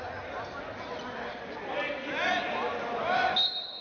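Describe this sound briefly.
Several voices shouting over one another in an echoing gymnasium, spectators and coaches calling to the wrestlers on the mat.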